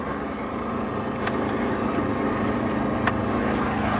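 Two faint, sharp clicks, about a second and a half and three seconds in, as power switches on a video player in the back of a car are flipped on, over a steady low hum.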